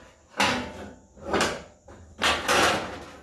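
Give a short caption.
A sheet-steel replacement tail pan being set onto the rear body of a 1966 Ford Mustang: a series of metal clunks and scrapes as it is fitted against the body.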